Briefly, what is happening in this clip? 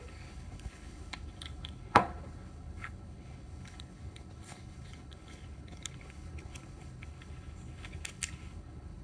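Light rustling of folded construction paper and scattered small clicks from handling the paper and a glue bottle.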